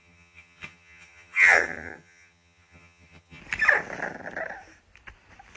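A puppy vocalising close to the microphone: two short whiny growls about two seconds apart, each sliding down in pitch, with scattered small clicks between them.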